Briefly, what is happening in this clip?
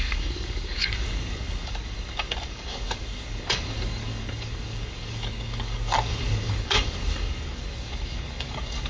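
Irregular sharp clicks and taps from a Polaroid Piranha 790 instant camera being handled, about a dozen spread unevenly.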